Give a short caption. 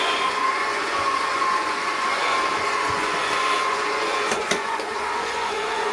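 Home Hero robot vacuum running on carpet: a steady motor whine with a slightly wavering pitch, its battery running low as it seeks its charging base.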